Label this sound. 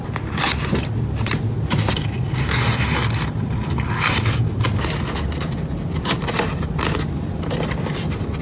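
crayon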